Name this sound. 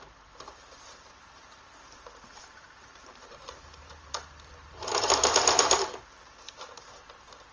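sewing machine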